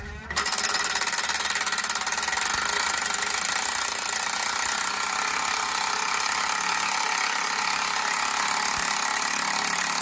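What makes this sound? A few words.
cordless drill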